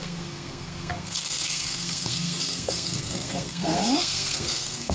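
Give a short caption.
Batter-coated bitter gourd slices deep-frying in hot oil in a wok.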